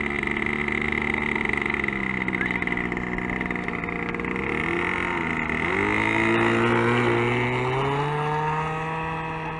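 O.S. 40 nitro glow engine on a radio-controlled model plane, running steadily at low throttle, then opened up about six seconds in, its note rising and holding higher for the takeoff run.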